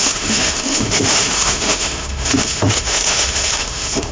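Clear plastic packaging bag crinkling and rustling as it is handled and pulled open, with several short, sharper crackles.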